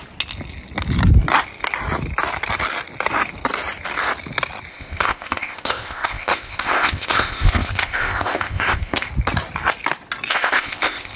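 Hockey stick blade rapidly and irregularly clacking against hard pucks and scraping on asphalt during fast stickhandling, with inline skate wheels rolling over the pavement underneath.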